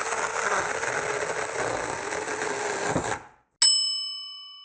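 Mini 4-inch cordless electric chainsaw, run on a Makita-type 18V battery, cutting through a log of firewood: motor and chain running steadily under load, cut off abruptly about three and a half seconds in. A single bell-like ding follows and rings out slowly.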